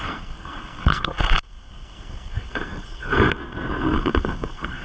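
Two loud, sharp knocks about a second in, then indistinct talking with a single sharp click in the middle.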